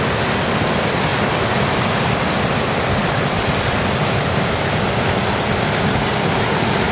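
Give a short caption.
Fast mountain river rushing over boulders in white-water rapids: a steady, unbroken sound of churning water.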